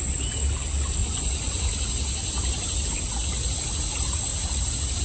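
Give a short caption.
Steady high-pitched chorus of crickets or similar insects.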